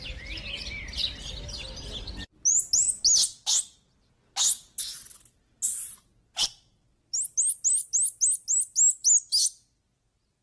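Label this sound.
meerkat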